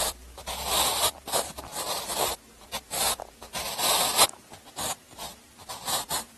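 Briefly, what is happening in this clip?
Staedtler Mars Lumograph Jumbo 8B graphite pencil writing Korean cursive on notebook paper. Quiet, irregular scratching strokes follow one another with brief pauses between letters.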